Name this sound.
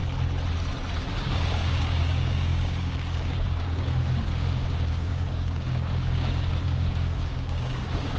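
boat motor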